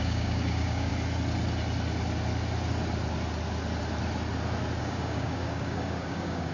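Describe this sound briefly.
Square-body pickup truck's engine idling.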